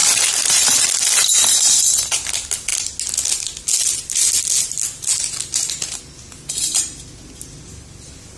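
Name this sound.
plastic packet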